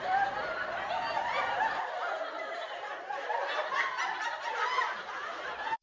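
Laughter and chuckling, which cuts off suddenly near the end.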